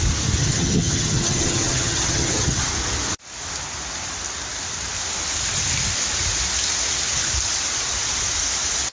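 A short laugh, then a steady rustling hiss of wind moving through dry cornstalks. The sound drops out abruptly twice, about a third of the way in and near the end.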